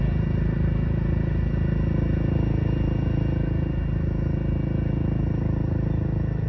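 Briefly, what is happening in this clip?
Helicopter engine and rotors heard from inside the cabin: a loud, steady drone with a rapid low beat of the blades and a steady high whine.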